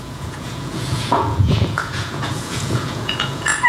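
Steel and iron parts of a hand plane being handled on the bench: soft handling and rubbing noises, then a few ringing metallic clinks near the end as the parts knock together.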